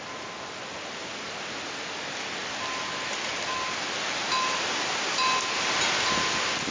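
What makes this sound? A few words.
wind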